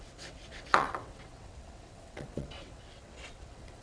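A large chef's knife cutting quietly down through a watermelon half's rind and flesh, with a few faint clicks.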